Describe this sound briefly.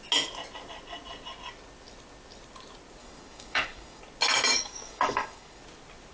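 Knife and fork clinking and scraping on a china plate while food is cut.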